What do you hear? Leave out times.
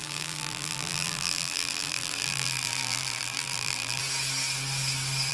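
Power tool with a wire cup brush running steadily against a rusty steel truck bed, scrubbing off the rust: a steady motor hum under a high scratchy hiss.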